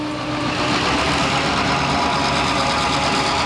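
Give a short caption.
Clyde-built EMD 42 class diesel-electric locomotives pulling away with a freight train, their V16 engines working and growing louder as they come close and pass.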